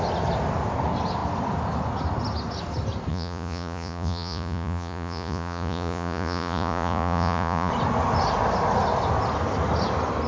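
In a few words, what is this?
baby bird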